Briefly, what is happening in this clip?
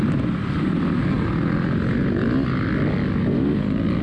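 Off-road dirt bike engine revving hard, its pitch repeatedly climbing and dropping as the throttle opens and closes, over a steady rushing noise.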